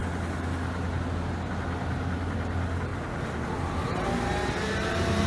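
Car engine idling while stopped at a light, a steady low hum. From about two-thirds of the way in, a rising whine joins it, like a vehicle pulling away and accelerating.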